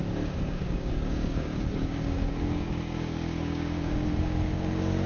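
Small motorcycle engine running under way, its pitch climbing slowly as it gathers speed, then dropping sharply near the end.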